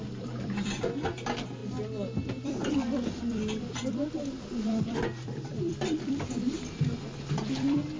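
Metal pot and enamel mugs being handled: repeated sharp clinks and scrapes of metal on metal and enamel, coming irregularly about every second.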